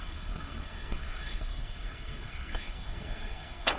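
A faint tap of a putter striking a golf ball about a second in, then a sharper click near the end as the holed putt drops into the cup.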